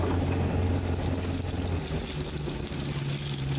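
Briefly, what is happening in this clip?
Sherp all-terrain vehicle's diesel engine running steadily with a crackling hiss of reeds and ice brushing past.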